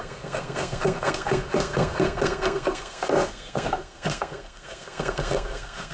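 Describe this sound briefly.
Svante Djärv drawknife shaving the handle of a green maple spoon blank clamped in a shavehorse: repeated scraping strokes, each peeling a shaving, with sharp clicks between them.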